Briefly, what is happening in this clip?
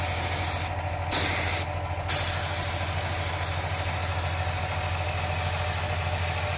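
Air spray gun hissing as it sprays a glossy finish onto a carved wooden statue, over the steady hum of a small air compressor running.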